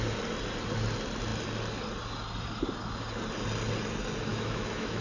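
Steady high insect buzz, with a low hum beneath it that swells and fades about once a second, and one short click nearly three seconds in.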